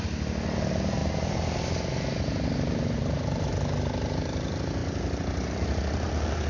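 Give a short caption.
Motorcycle engine running, its pitch rising and falling with the throttle.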